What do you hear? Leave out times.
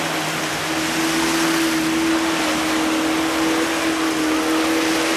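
Small waves breaking and washing up the sand, over the steady drone of speedboat engines out on the water, its pitch drifting slightly up and down.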